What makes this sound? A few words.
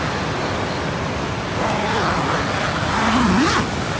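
animal call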